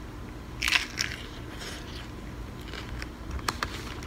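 A bite into a sandwich on rye bread with lettuce, a short crunch about a second in, followed by faint chewing with a few small mouth clicks.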